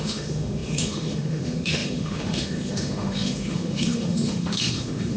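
Close-up wet eating sounds: mouth chewing and lip smacking, short moist clicks several times a second, one sharper click about four and a half seconds in, over a low steady hum.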